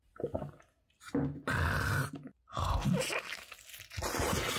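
A person biting into and chewing sauced chili fried chicken, with wet mouth noises coming in several separate bursts.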